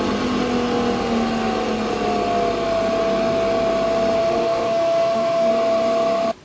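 Nespresso Vertuo coffee machine brewing, a steady whir from the spinning capsule as coffee pours into the cup. Its tone slides down slightly and then holds, and the whir cuts off suddenly about six seconds in.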